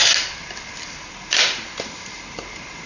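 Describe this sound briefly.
Metal parts of a Graflex-style lightsaber hilt being handled and fitted together.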